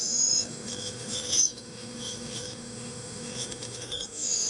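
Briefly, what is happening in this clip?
Ultrasonic dental scaler whining at a high pitch in on-and-off stretches as its water-cooled tip scales tartar from under a dog's gum line.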